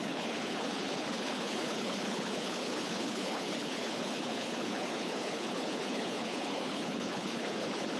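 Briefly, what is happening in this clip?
Ocean surf breaking and washing up a sandy beach, a steady unbroken rush of waves.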